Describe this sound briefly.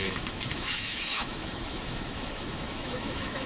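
Cape buffalo bellowing in distress: two long, low calls, each with a short rise in pitch at the onset before holding steady.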